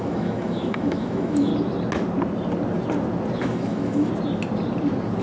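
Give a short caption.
Small metal clicks and taps from a paint spray gun and hand tools being handled on a work surface.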